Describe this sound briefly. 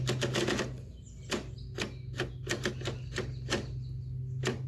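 Rotary channel selector of a Zenith colour TV being turned by hand, clicking through its detents.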